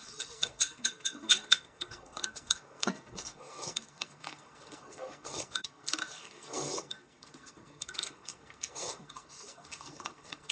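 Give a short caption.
A spoon clicking and scraping in a ceramic cup of thick black sesame paste, with quiet chewing; many short, light clicks scattered throughout.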